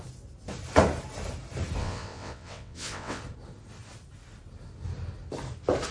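Clothing rustling as a snug long-sleeve shirt is pulled on and a knit beanie put on, with two sharp knocks, one about a second in and one near the end.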